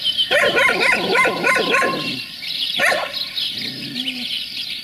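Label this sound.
dog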